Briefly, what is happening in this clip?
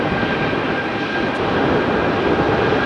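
Boeing 787-9 jet engines.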